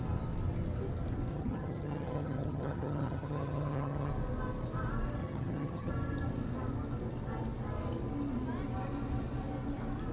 On the terrace of PanPhila coffee shop.
I made this recording on july 28th, 2022, at 7:16 p.m.
I used a Tascam DR-05X with its built-in microphones and a Tascam WS-11 windshield.
Original Recording:
Type: Stereo
Esta grabación la hice el 28 de julio 2022 a las 19:16 horas.
28 July, 19:16